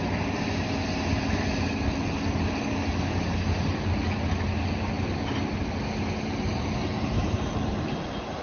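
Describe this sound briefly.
Heavy diesel construction machinery, chiefly a hydraulic excavator's engine, running steadily under working load.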